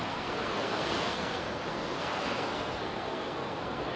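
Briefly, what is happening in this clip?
Low ocean waves breaking and washing up a sandy beach.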